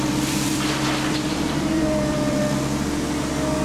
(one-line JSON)
{"title": "gelsenkirchen-horst - die schlangenwallstrasse wird aufgerissen", "date": "2009-08-25 13:15:00", "latitude": "51.53", "longitude": "7.03", "altitude": "29", "timezone": "Europe/Berlin"}